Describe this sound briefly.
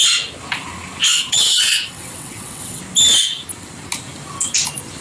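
Rosy-faced (peach-faced) lovebirds calling: short, shrill, high-pitched chirps in irregular bursts.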